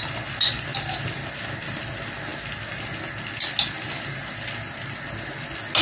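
Tomato sauce simmering with a faint sizzle in a frying pan, with a few light spoon clicks as dollops of pesto go in. Near the end comes a quick, loud clatter of a spoon knocking against the pan.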